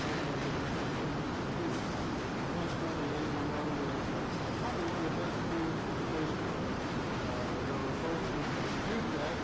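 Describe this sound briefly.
Loud, steady background noise with faint voices talking underneath it.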